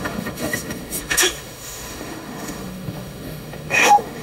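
A toothbrush on a long stick brushing a cat's head fur, mostly quiet with faint bristle rustles. There is a light tap about one and a half seconds in, and a short, sharper scratchy sound about four seconds in as the brush moves over the cat's head.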